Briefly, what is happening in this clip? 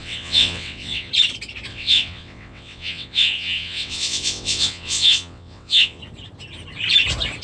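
A flock of budgerigars chirping and chattering.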